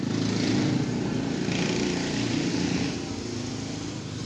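Rusi Rapid 150 scooter's 150 cc single-cylinder engine running.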